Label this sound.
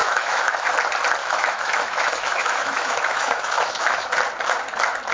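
applause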